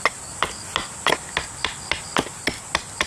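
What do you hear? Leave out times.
Small carving hatchet hewing a split wood spoon blank held upright on a chopping block.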